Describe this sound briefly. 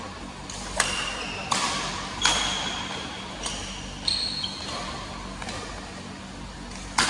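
Badminton rackets striking a shuttlecock in a doubles rally.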